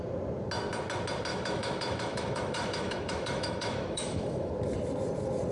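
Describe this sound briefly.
Chipping hammer rapidly tapping a fresh weld bead on a cast iron casting, knocking off slag and peening the weld to relieve its stresses.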